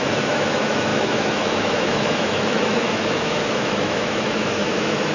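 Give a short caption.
Union BFT 102 horizontal borer's spindle running at speed: a steady mechanical whir with a constant hum.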